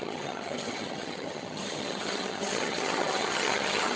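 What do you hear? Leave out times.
Echoing sports hall during a volleyball rally.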